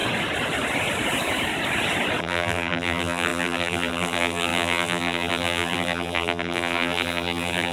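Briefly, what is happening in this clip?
Steady rush of a tall waterfall, about 40 metres high, plunging into a rocky pool, with white water spilling around boulders. It is a constant, even noise that does not change.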